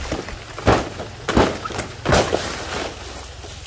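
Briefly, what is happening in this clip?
Sharp knocks.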